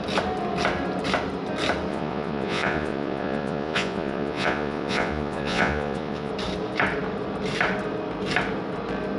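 Kitchen knife chopping brown onion on a wooden cutting board: sharp, irregular knocks of the blade against the board, about one or two a second.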